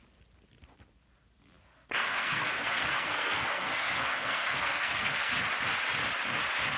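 McCulloch MC1385 canister steam cleaner with a cloth-wrapped hand tool on carpet: a little faint rubbing, then about two seconds in steam comes on suddenly as a loud steady hiss, pulsing about three times a second.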